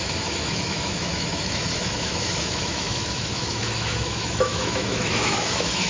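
Chicken and arbi curry sizzling over the flame in a large aluminium pot, with a steady rushing drone beneath it. The pot is stirred with a wooden spoon near the end.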